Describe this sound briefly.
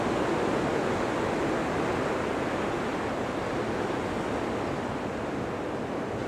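Ocean surf on a beach: small waves breaking and washing up the shore, a steady rushing sound that swells and eases only slightly.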